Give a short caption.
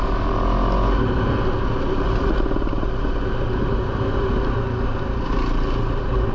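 A 450cc single-cylinder four-stroke dirt bike engine running loud and steady.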